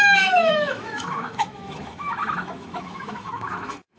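A rooster crowing: the end of a long crow falls in pitch and stops about a second in. Quieter chicken clucking follows.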